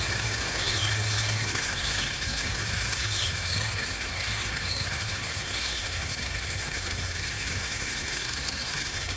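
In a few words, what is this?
model crane motor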